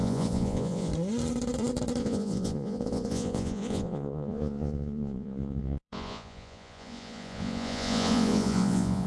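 Rally car engine at full throttle, its pitch climbing and dropping again and again through gear changes and lifts while it slides through a gravel bend. After a cut about five and a half seconds in, a second rally car's engine, quieter at first, builds up as it drives the stage.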